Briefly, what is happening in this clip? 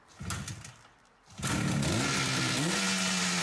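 Suzuki T500's air-cooled two-stroke parallel-twin engine being kick-started.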